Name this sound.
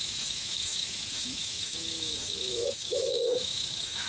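cricket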